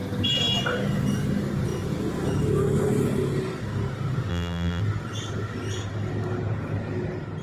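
Street traffic noise: the low, steady sound of vehicles running on a town road, with a brief high-pitched squeak about half a second in.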